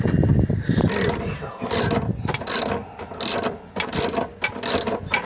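Hand ratchet wrench clicking in repeated quick strokes, about one burst of clicks every 0.7 s, as it backs out the bolts holding the fuel-pump flange on the fuel tank.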